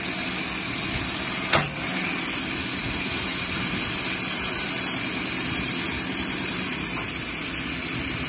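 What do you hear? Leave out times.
A JCB 3CX Compact backhoe loader's diesel engine running steadily while the machine is worked.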